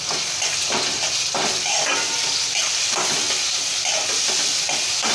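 Ground masala paste sizzling in hot oil in a metal kadai, stirred with a metal spatula that scrapes the pan in repeated strokes.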